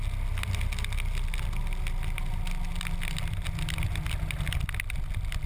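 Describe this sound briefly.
Harley-Davidson V-twin engine running at a steady cruise with low wind rumble, while raindrops tick against the camera housing as many small clicks.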